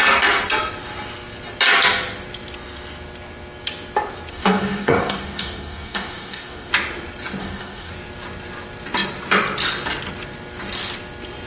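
Irregular metallic clicks and knocks of a ground wire's ring terminal and fitting being worked into place against a steel electrical box, the loudest about one and a half seconds in.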